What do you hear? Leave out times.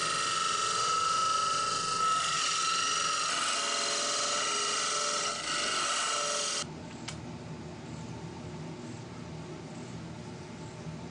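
Nova wood lathe running at about 1,200 rpm with a pine disc spinning on it while a hand-held pad is pressed against the turning wood, a steady hum.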